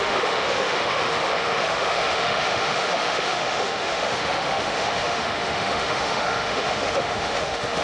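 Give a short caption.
Giant haul truck dumping its load: a steady rush of broken rock pouring out of the raised dump body and sliding down the pile.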